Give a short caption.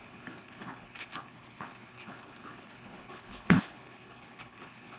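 Tennis balls being juggled.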